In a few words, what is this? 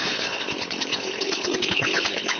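chainsaw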